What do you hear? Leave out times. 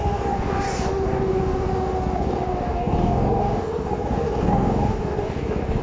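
Rental go-kart's small petrol engine running under way, its pitch rising and falling as the throttle is opened and lifted through the corners, with a couple of sharp knocks along the way.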